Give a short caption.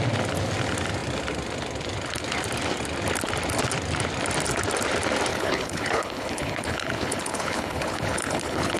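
Bicycle ridden along a dirt path: steady rolling and tyre noise with frequent sharp clicks and knocks from the bike going over bumps.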